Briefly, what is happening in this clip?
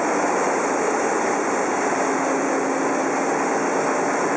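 Loud, steady machinery noise of running engines and pumps in a large ro-pax ferry's engine room: an even din with a few steady hums beneath it.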